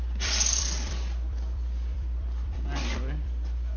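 Cardboard shipping case being opened: a loud hissing scrape of cardboard about half a second in, a shorter one about three seconds in, over a steady low hum.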